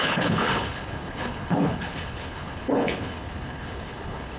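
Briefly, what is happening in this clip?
A few short metal clunks as a homemade racing lawnmower chassis is set down onto its wheels and rear shock.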